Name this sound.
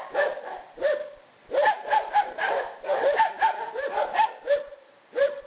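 dog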